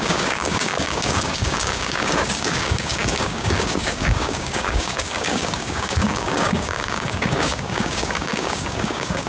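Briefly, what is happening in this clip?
A horse walking along a leaf-littered woodland trail: hooves crunching dry leaves and twigs in an irregular crackle.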